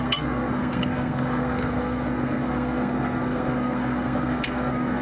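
Steady machinery drone with a constant hum from running plant equipment. Over it come sharp, ringing metal clinks of a socket wrench on the steel compressor housing bolts: two just after the start and one near the end.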